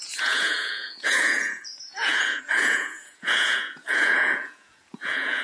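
A person breathing hard close to the microphone while walking, with about eight quick, heavy breaths in a steady rhythm.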